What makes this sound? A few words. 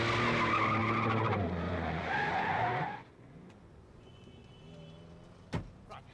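car tyres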